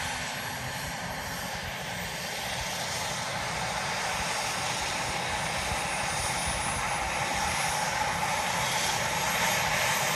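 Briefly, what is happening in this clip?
Bell 429 air ambulance helicopter spooling up on the ground before take-off. Its turbine whine glides steadily higher in pitch while the engine and rotor noise grows gradually louder.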